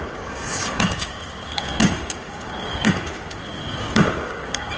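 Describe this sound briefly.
An axe chopping into the trunk of a standing tree, deepening a felling notch.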